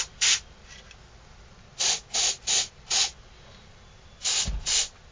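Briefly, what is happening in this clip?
Gravity-feed airbrush hissing in short puffs, two to four quick puffs at a time.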